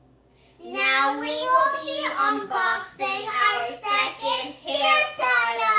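A young girl's voice singing short, pitched phrases, starting about half a second in and ending on a long falling note.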